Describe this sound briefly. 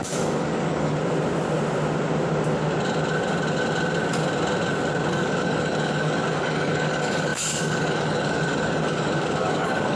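Handgun shots at an indoor range.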